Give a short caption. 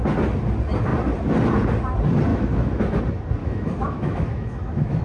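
Tokyu New 5000 series commuter train running, heard from inside the driver's cab: a steady rumble of wheels on rail with scattered clicks over rail joints.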